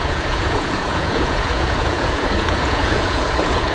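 Steady rush of moving water, with low wind rumble on the microphone.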